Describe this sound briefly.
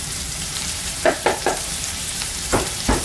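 Chopped onions sizzling in hot oil in a metal pot while a wooden spatula stirs them, knocking against the pot.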